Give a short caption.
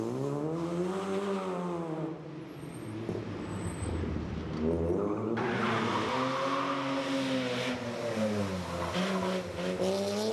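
Rally cars under hard driving, one after another.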